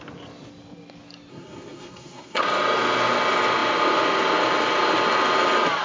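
Benchtop milling machine's spindle motor switched on with a click about two seconds in, running with a steady whine, then slowing with falling pitch near the end as it is switched off and coasts down.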